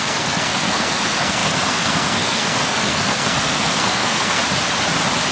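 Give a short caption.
Waterfall: water falling and splashing onto rocks close by, a loud, steady, unbroken rush.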